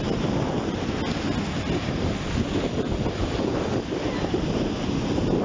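Breaking surf washing in over the sand, a steady rushing wash, with wind buffeting the microphone.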